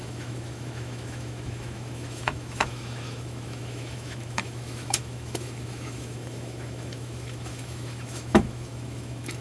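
Hands handling a starter motor armature while working grease into its end bearing: a few light clicks and taps, and one louder knock near the end, over a steady low hum.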